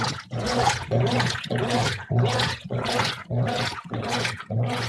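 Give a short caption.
Brastemp 15 kg top-load washing machine agitating a full tub of water and clothes.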